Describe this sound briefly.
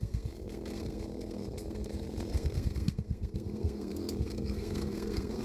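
Engine of a turbocharged Polaris RZR side-by-side.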